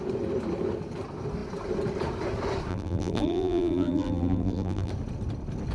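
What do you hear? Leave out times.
Alpine coaster sled (the Tobotronc) running fast down its steel tube rails, with a steady rolling rumble and rush.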